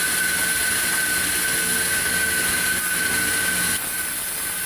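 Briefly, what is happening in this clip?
Large vertical band saw mill running and ripping boards from a big log, a steady high whine with a hiss. It grows louder and softer in long spells as the cutting passes come and go.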